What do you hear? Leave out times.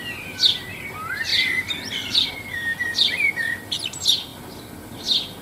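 Young European goldfinches calling at a seed feeder.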